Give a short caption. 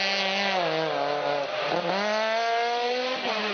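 Citroën C2 rally car's four-cylinder petrol engine.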